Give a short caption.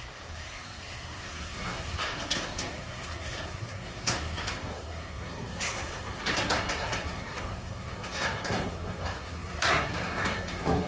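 Legacy 850 belt-drive garage door opener raising a Northwest Door 502 sectional door, running quietly with a steady low hum. Scattered clicks come from the door sections and rollers moving up the tracks.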